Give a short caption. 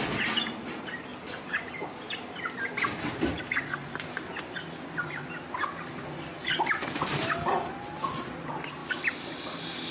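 Aseel chickens clucking and making short high calls while they peck at the ground.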